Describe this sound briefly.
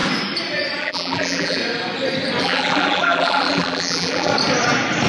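Basketball being played in a gymnasium: a ball bouncing on the hardwood floor amid the voices of players and onlookers.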